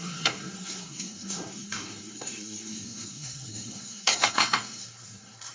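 Wooden spoon stirring chunks of pork and jackfruit in a metal pot, with scattered scrapes and knocks against the pot. A quick run of louder clattering knocks comes a little over four seconds in.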